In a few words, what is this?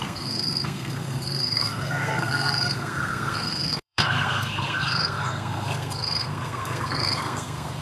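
animal chirp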